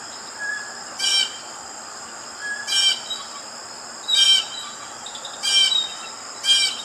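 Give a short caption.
Blue jay calling.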